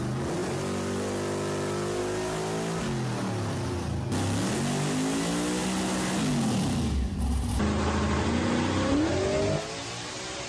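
Supercharged big-block Chevy V8 in a pickup being run on a hub dyno, revving up and down in several pulls. Two dyno runs are edited back to back: an earlier one and one with the current setup after the engine changes.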